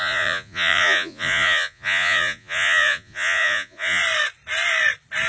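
A young man imitating a crow with his voice: a long run of harsh caws, about two a second, each rising and then falling in pitch.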